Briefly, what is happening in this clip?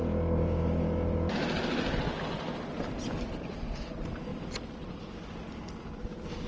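Small boat outboard motor running at a steady speed.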